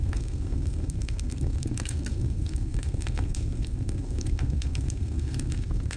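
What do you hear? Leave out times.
Fire burning in a fireplace: irregular sharp crackles and pops over a steady low rumble of the flames.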